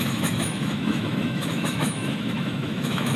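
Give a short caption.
Double-stack intermodal container cars of a freight train rolling past at speed: a steady rumble of steel wheels on rail with repeated clacks.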